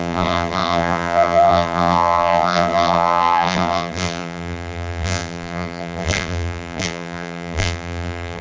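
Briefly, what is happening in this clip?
Farm waterfowl honking several times.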